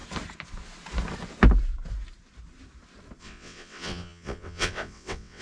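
Knocks and clicks of a camper van's fold-down bunk board and its fittings being handled, with one loud low thump about one and a half seconds in as the board comes down, then a run of sharp clicks near the end.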